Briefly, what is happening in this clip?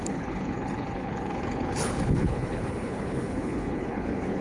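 Wind buffeting the microphone: a steady low rumble that swells in gusts now and then, with scattered light clicks over it.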